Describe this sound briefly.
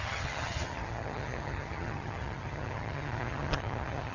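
City street traffic.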